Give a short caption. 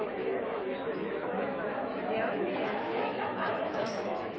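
Many people talking at once: a steady babble of party conversation, with no single voice standing out.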